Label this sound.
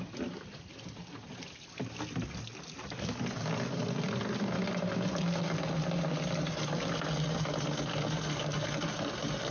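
pouring water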